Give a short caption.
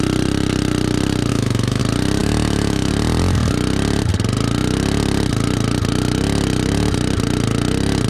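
Homemade trike motorcycle's engine running as it is ridden through grass and mud.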